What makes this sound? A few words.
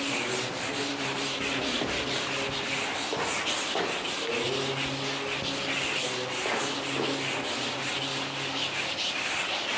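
board eraser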